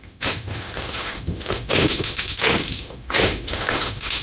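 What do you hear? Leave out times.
Bead-filled clear slime being stretched, folded and squeezed by hand, making sticky squelches and quick crackling clicks and pops in irregular clusters, with two short lulls.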